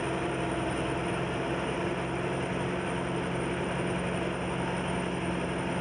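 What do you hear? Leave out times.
Combine harvester running while cutting and threshing rice.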